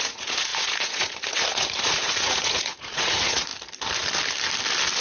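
Plastic packaging crinkling as it is handled, a near-continuous run of crackles broken by two short pauses.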